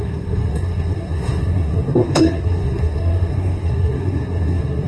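A spoon clinking against a cooking pot while cream is stirred into cold milk, with two sharp clinks close together about two seconds in and a few fainter taps. A steady low hum runs underneath.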